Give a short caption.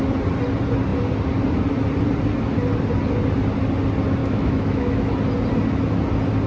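Amtrak Capitol Corridor train standing at the platform with its Siemens SC-44 Charger diesel locomotive idling: a steady low hum with a few held tones.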